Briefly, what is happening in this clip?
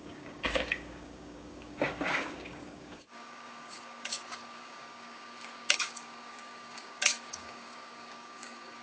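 Ladle scooping thick chili out of a pot and dropping it into a mixing bowl.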